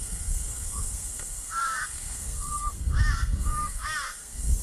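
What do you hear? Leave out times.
A crow cawing.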